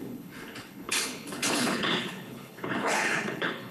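A weightlifter breathing hard and forcefully through a set of very heavy barbell shrugs, several loud rushing breaths with each lift.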